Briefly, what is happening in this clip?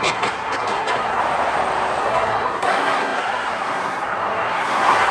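Lorries and other motorway traffic passing one after another, their tyre and road noise swelling and fading, with horns tooted in short blasts.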